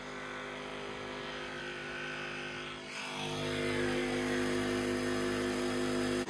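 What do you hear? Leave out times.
Jigsaw running steadily as it saws through a fibreglass boat deck panel, a continuous motor hum with a hissing cutting noise.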